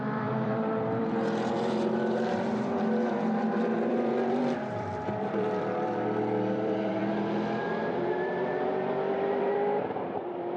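Sauber Mercedes C11's twin-turbo V8 racing engine under hard acceleration. Its note climbs steadily in pitch, drops back sharply about halfway through, and does so again near the end, then climbs again.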